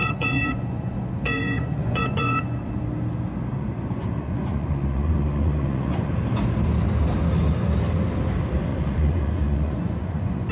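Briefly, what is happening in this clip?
Siemens light rail train running along street track and passing close by, with a steady hum and high whine.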